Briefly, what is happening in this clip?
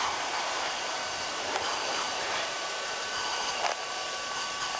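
Small 1600 PSI electric pressure washer running a Ryobi rotary surface cleaner over unsealed concrete: a steady motor and pump whine over the hiss of the spinning water jets on the slab.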